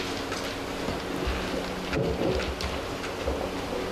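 Handling noise of a live handheld microphone being passed to an audience member: rustling and a few low thumps, the loudest about two seconds in, over a steady hall hum.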